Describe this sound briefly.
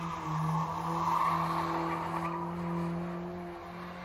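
A car spinning its tyres.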